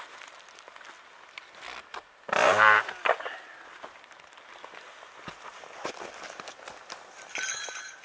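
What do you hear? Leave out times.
Rope being hauled over a tree branch to hoist a hanging food stash bag.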